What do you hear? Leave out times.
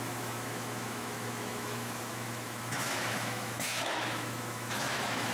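Industrial rotary thermoformer running: a steady low machine hum.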